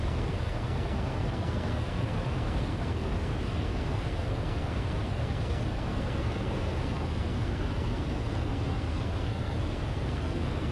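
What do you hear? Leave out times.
Luscombe light aircraft in cruising flight: a steady, unchanging low engine drone mixed with the rush of wind over the wing-mounted camera.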